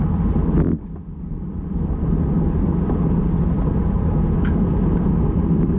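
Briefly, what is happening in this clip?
Steady rushing wind noise on a bike-mounted action camera's microphone.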